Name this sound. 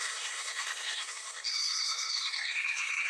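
green wood hoopoe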